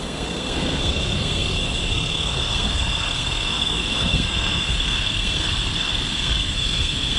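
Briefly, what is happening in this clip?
Line paying out from a spinning reel on a beach rod as a fishing drone carries the bait out.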